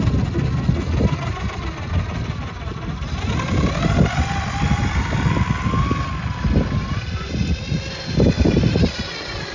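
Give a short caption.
Scale RC rock crawler working over rock.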